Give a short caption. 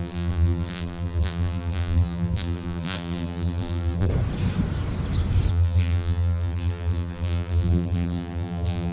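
Wind rumbling on the microphone, with scattered clicks and knocks of footsteps on a dirt and gravel lot.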